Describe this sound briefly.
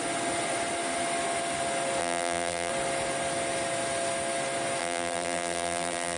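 Belt grinder running steadily, its belt grinding the steel of a cut-down CO2 cylinder to clean up the cut edge and strip the paint.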